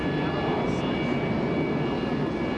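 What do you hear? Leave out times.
Four-engine VC-137 (Boeing 707) jet on its takeoff roll at full thrust and climbing away, a loud, steady engine roar throughout.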